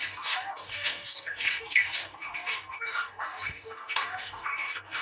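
A hand mixing raw prawns coated in chilli powder, turmeric, salt and cornflour in a metal bowl: a quick, irregular run of wet squishing noises, several a second.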